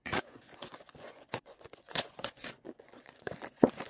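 Clear plastic shrink-wrap being snipped with scissors and torn off a cardboard trading-card box, crinkling in a run of irregular sharp crackles, the loudest snap near the end.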